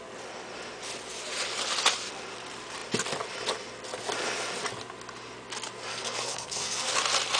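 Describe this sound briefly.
Hands rummaging through foam packing peanuts in a cardboard box: irregular rustling and light clattering as the peanuts shift and rub against each other and the cardboard.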